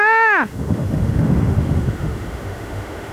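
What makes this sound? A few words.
wind noise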